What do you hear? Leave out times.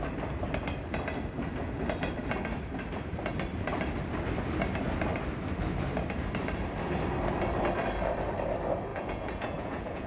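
Freight train boxcars rolling past, steel wheels clicking over rail joints again and again over a steady rumble and rattle of the cars.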